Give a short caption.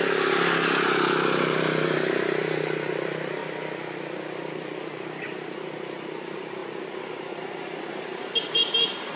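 Two motor vehicles pass one after the other on the road, their engines rising and fading.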